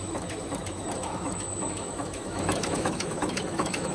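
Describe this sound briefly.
Chewing gum production and wrapping machine running.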